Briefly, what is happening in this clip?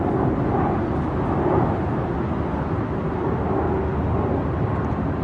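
Boeing 737 airliner on approach with its landing gear down.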